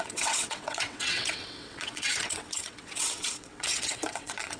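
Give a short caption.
Lee Load-Master progressive reloading press being cycled, with repeated metallic clicks and clinks of the press and its brass cartridge cases.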